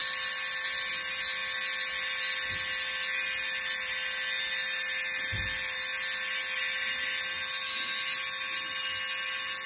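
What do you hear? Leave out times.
Electric podiatry nail drill running steadily as its burr grinds down a toenail: a steady whine with a high hiss.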